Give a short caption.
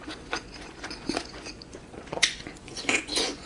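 Close-up biting and chewing of grilled chicken skewers, with many short wet mouth clicks and smacks throughout.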